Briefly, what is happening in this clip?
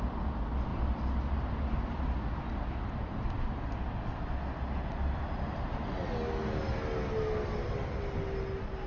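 Low steady rumble of bus engines.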